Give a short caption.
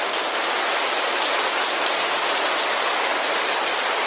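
Mild, steady rain falling on a roof and the ground: a constant even hiss dotted with faint individual drop taps.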